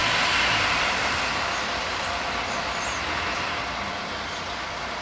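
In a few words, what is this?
vehicle engine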